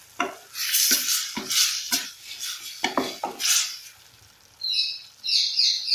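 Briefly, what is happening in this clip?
A spatula stirring mushrooms in a metal kadai.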